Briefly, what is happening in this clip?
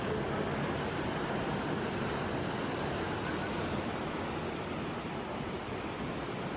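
Sea waves breaking and washing over a rocky shore: a steady, loud rush of surf.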